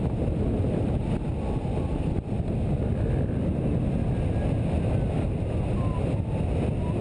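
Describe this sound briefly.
Steady, loud rush of airflow buffeting a wing-mounted camera's microphone on a hang glider in flight.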